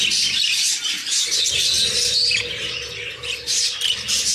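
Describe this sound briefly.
Budgerigars chattering and chirping continuously in high-pitched calls, many birds at once.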